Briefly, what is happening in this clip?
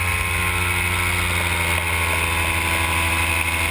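Simonini two-stroke paramotor engine running steadily at cruise power with its propeller.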